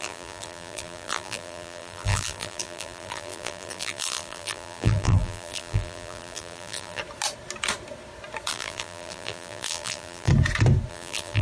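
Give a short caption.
Rubber bands being stretched and snapped around a smartphone and the phone being handled on a rubber mat, giving irregular sharp clicks, taps and dull thumps. The bands clamp a freshly glued replacement screen while the adhesive sets.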